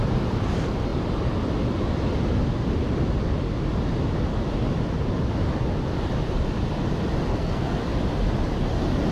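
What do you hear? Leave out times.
Sea surf with wind on the microphone.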